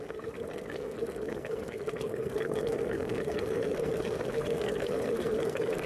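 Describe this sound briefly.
Water bubbling and churning, with a dense crackle of small bubbles.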